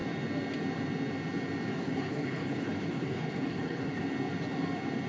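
Steady cabin drone of an MD-82's rear-mounted Pratt & Whitney JT8D turbofans running at idle, heard from a seat near the tail: an even rumble with a layer of steady high whining tones above it.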